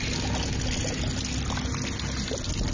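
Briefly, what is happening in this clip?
Water pouring and trickling into a concrete ring tank, splashing onto the water surface.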